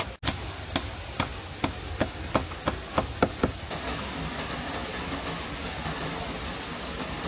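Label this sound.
tool strikes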